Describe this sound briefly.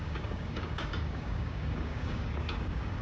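Metal hand tool clicking and clinking on bolts under a scooter's transmission cover, in irregular short clicks over a steady low hum.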